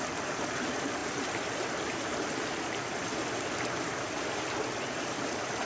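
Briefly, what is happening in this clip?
Steady rushing of a fast-flowing river, an even wash of water noise with no breaks.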